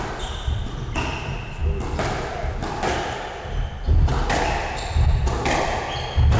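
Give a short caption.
A squash rally.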